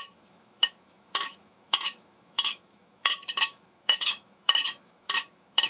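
Metal spoon clinking against a ceramic plate while scraping chopped leek off it into a pot: about a dozen sharp clinks, roughly two a second, each with a short ring.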